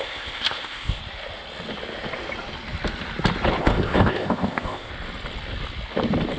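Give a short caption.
Mountain bike riding down a rough dirt downhill trail: wind rushing over the camera microphone, tyres on dirt and the bike rattling over bumps.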